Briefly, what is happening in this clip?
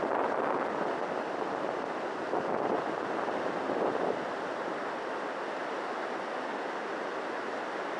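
Steady noise of surf breaking on a sandy beach, mixed with wind on the microphone that rises in short louder gusts several times.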